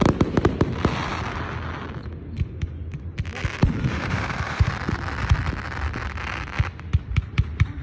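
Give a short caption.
Aerial fireworks bursting in rapid, irregular volleys of sharp bangs, with stretches of crackling hiss between the reports.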